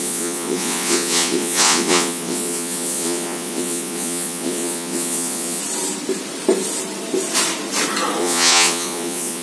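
Marker pen scratching and squeaking on a whiteboard as boxes and connecting lines are drawn, in short strokes that cluster about half a second in and again near the end, the longest one near the end. A low steady hum runs underneath.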